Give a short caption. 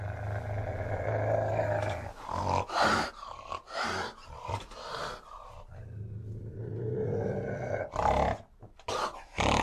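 A run of animal sounds.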